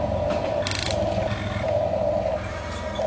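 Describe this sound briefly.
Huina remote-control toy excavator's electric motors whining in repeated short spurts as the boom and arm are worked.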